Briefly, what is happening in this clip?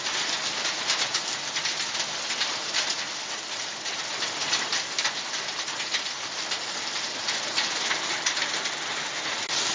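Small hailstones falling thickly onto wet concrete: a dense, steady patter of countless tiny ticks.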